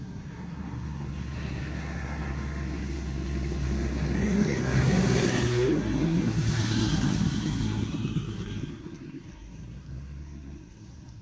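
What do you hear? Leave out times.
A motor vehicle driving past.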